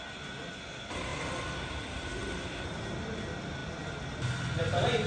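Motor-driven wooden oil press (chekku) running steadily, its wooden pestle turning through crushed sesame in a stone mortar. Voices come in near the end.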